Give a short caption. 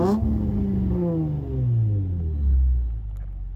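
Nissan 350Z's 3.5-litre V6 revved at a standstill through an Invidia Gemini dual-exit exhaust.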